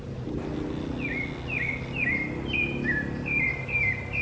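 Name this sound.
bird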